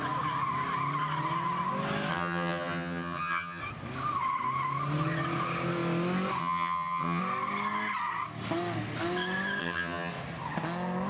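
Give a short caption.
Mazda Miata's four-cylinder engine revving up and down as it is driven hard around an autocross course, with tires squealing through the corners.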